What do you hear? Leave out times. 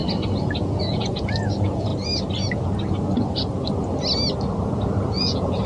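Small birds chirping over and over in short, high notes, over a soft trickle of water around the rowboat.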